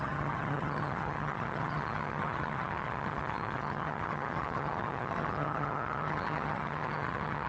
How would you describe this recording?
The Drive Moor Place Woodlands Woodlands Avenue Westfield Grandstand Road, Down the hill, down the wind, comes the traffic noise, From nowhere, golden plover lift, a skylark, and then the merlin